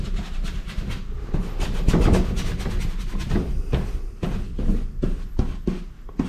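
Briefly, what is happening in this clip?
Paintbrush scrubbing acrylic paint onto paper laid flat on a table, in a rapid run of short brushing strokes.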